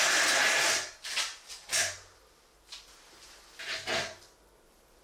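Steel drywall CD profile scraping loudly against its metal fittings for about a second and a half as it is shifted into position, followed by a few light metallic knocks and clicks.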